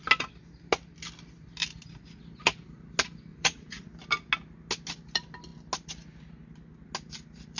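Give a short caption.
A blade chopping wood against a log.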